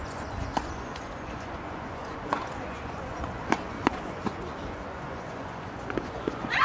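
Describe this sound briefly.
Tennis rally.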